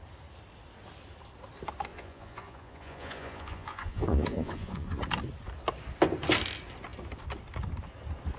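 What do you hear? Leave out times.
Hard plastic trim being prised apart with a long screwdriver: clicks, creaks and scrapes as the door card's switch-panel carrier is levered off its leather trim and the small metal retaining clips pop free.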